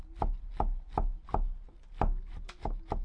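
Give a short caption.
A heavy cleaver chopping cooked pork into thin strips on a thick wooden chopping block.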